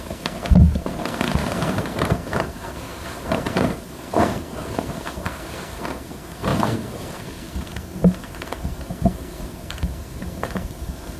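A chiropractor's side-lying spinal adjustment: one sharp, loud thud about half a second in as the thrust is delivered, then rustling of body and clothes on the padded table and two softer knocks a little past the middle.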